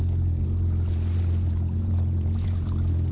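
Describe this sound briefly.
Personal watercraft engine running steadily at low speed, a constant low hum. A few brief hissing rushes of water or wind noise pass over it.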